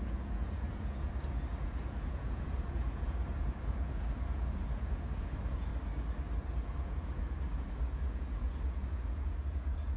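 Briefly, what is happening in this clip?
CSX diesel-electric locomotives running light, their diesel engines giving a steady low drone with held engine tones as they roll slowly past.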